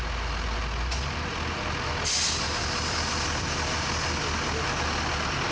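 Truck engine idling with a deep, pulsing rumble that shifts in note about a second in, and a short sharp hiss of released air about two seconds in.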